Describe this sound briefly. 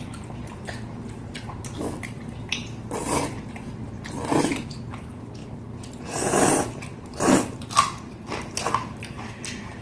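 Close-up eating sounds of two people eating cold noodles and pork belly: soft chewing throughout.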